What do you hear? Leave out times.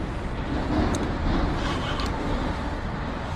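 Wind buffeting the microphone over the clicking and whirring of a fishing reel's mechanism as a hooked fish is played on a bent rod.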